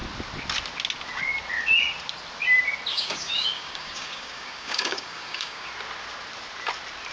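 A few sharp clicks and knocks from hands working the plastic fittings on a diesel fuel filter housing lid. Birds chirp in the background for a couple of seconds, starting about a second in.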